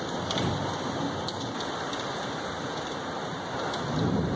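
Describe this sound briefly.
Heavy rain from a severe thunderstorm falling steadily.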